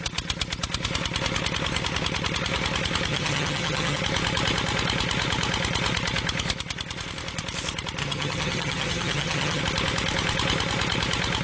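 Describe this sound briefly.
High, even chirping in the background.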